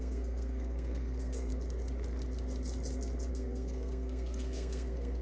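Cayenne pepper shaken from a spice container, the granules pattering onto raw chicken thighs on a foil-lined tray in quick, irregular little ticks. A steady low hum runs underneath.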